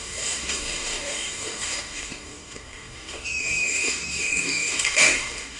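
Black insulated water bottle whistling as she sips from it: a thin high whistle lasting about a second and a half in the middle, dipping slightly in pitch as it ends. A sharp click follows about five seconds in.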